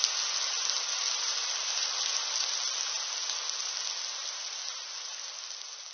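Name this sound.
rain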